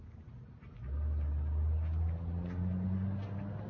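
An engine starts running about a second in, a steady low hum that shifts up slightly in pitch partway through.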